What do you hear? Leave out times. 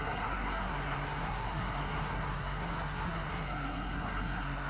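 2008 International MXT's VT365 6.0-litre turbo-diesel V8 idling steadily, heard from inside the cab.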